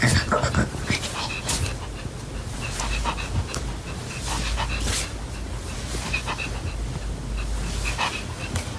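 A small Maltese dog panting softly while a hand pats its head.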